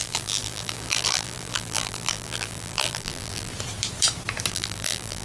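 Thin clear plastic packaging being folded and creased between the fingers: faint, irregular crinkles and small sharp clicks.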